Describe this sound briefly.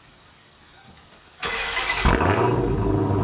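Dodge Challenger SRT Hellcat's supercharged 6.2-litre V8, fitted with an aftermarket exhaust and intake, starts: it cranks, fires with a loud flare and settles into a steady idle.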